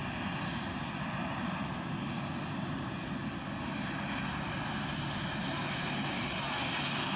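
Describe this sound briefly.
Boeing 737-800's two CFM56-7B turbofan engines running at taxi power as the jet taxis by: a steady jet whine over a broad rush.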